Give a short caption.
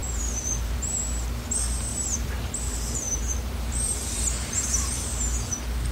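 Italian Greyhound whining in about ten short, faint, very high-pitched squeaks, several falling in pitch. It is a sign of pain from intervertebral disc disease.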